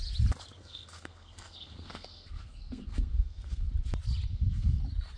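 Outdoor garden ambience: small birds chirping in the background over irregular low thumps and rumbling. The thumps are loudest in the first half-second and come back in the second half.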